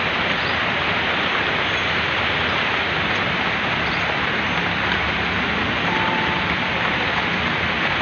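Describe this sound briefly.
Steady rain falling on the leaves and ground of a park: an even hiss with no breaks, with faint high chirps now and then.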